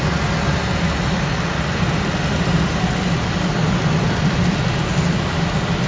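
Steady road noise from inside a moving car's cabin, with a low, even hum.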